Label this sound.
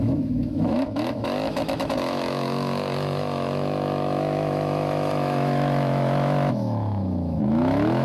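engine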